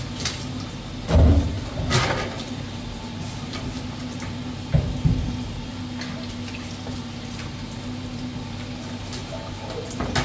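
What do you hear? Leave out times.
Water running or splashing over a steady low hum, with scattered knocks and clatters like dishes being handled.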